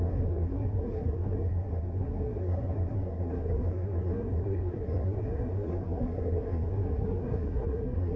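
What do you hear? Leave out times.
Steady wind rush and rumble on a GoPro action camera mounted on a moving bicycle, with tyre noise from the road, loud and unchanging throughout.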